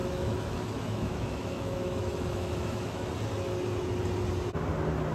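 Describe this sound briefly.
Vacuum excavation truck's suction hose running, a steady loud rush of air and soil drawn up the hose over a low machine hum.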